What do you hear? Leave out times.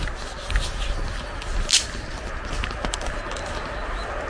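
Outdoor ambience on a walk down a dirt village lane: faint footsteps and a low rumble.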